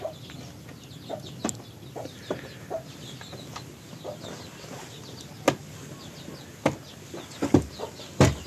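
Chickens clucking on and off, with faint bird chirps. In the second half come a few sharp wooden knocks, the loudest near the end, as a wooden ladder is shifted against a concrete-block wall.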